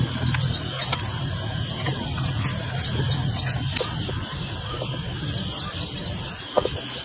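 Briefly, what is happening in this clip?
Small birds chirping over a faint outdoor background.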